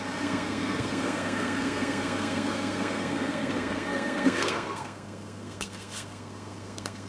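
Tefal ActiFry air fryer's fan running steadily with a faint whine, then winding down about four and a half seconds in with a falling whine. A quieter low hum and a few light clicks follow.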